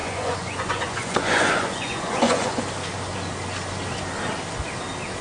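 A few faint clicks and short rustles of plastic engine parts being handled, over a low steady hum.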